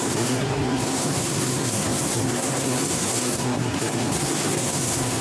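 One-gallon hand-pump garden sprayer misting water through its wand nozzle, hissing in several bursts as the trigger is squeezed and let go; the longest lasts about two and a half seconds. A steady low hum runs underneath.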